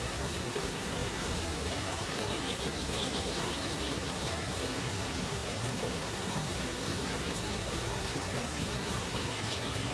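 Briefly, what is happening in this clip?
Outdoor ambience: a steady hiss of background noise.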